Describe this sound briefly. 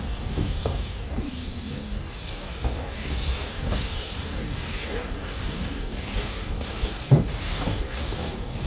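Narrow-gauge steam locomotive pulling away, heard from an open carriage behind it. Its exhaust chuffs and steam hiss come faster and faster.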